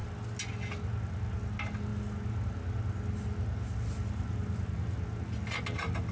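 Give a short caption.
Light metal clinks and taps of a steel spacer against the car's frame as it is worked at a hole it won't go into, in a few short clusters, over a steady low hum.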